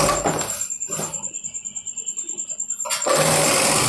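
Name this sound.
sewing machine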